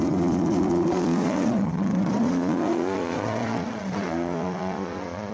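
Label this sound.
race car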